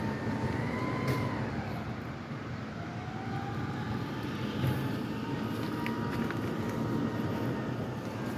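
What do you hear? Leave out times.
Hybrid Mack MRU rear-loader garbage truck working a dumpster pickup: a steady whine over a low rumble.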